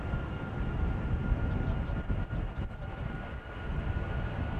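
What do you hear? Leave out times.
Twin-engine Airbus A330 freighter's turbofan jet engines at takeoff power on the runway roll: a heavy, fluctuating rumble with a steady high whine over it.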